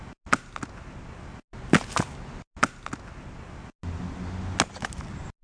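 A phone slammed down again and again against a Lego motor: about six sharp cracks at uneven intervals, some followed by small rattling clicks.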